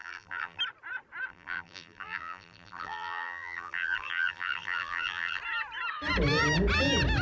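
Gulls calling: a run of short repeated laughing calls, then longer, overlapping calls from several birds. About six seconds in, a loud low rumble joins and the calls grow louder and denser.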